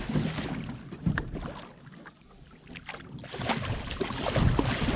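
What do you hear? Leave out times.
Water splashing against a kayak hull, in irregular bursts with several sharp knocks on the boat among them.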